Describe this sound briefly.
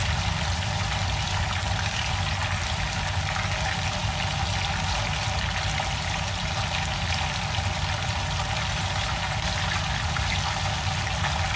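Fish head frying in oil in a nonstick pan: a steady sizzle with a few small pops.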